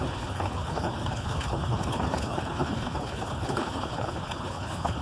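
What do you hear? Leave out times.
Steady rain falling, with thunder rumbling low.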